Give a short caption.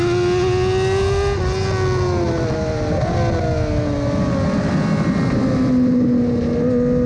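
Motorcycle engine running hard, its pitch falling in long sweeps and climbing again as the bike slows into bends and accelerates out, with sudden steps in pitch at several points from gear changes. A dense low rumble of wind and road noise runs underneath.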